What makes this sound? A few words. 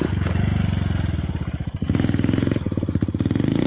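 dirt bike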